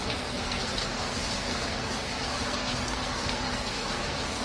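Steady rain falling: an even hiss with individual drops pattering through it.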